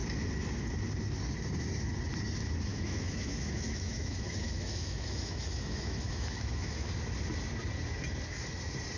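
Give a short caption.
Freight cars rolling past close by: a steady, loud rumble of steel wheels on rail, with a thin continuous high-pitched squeal from the wheels running under it.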